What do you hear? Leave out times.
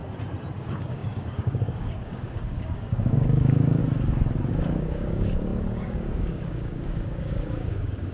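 Outdoor street sound of people talking and a motorcycle engine.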